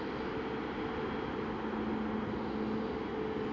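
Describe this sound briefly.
Heavy mining machinery running under load: the large diesel engines of a Liebherr R 9350 hydraulic excavator and a Komatsu HD785-7 haul truck. It is a steady, loud drone whose engine tones rise and fall slightly as the load changes.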